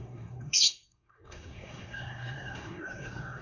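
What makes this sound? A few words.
lovebird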